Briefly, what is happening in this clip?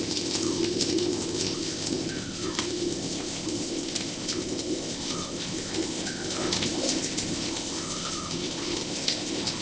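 Pirozhki (yeast-dough pies) frying in hot oil in a frying pan: a steady sizzle with many small crackles and pops.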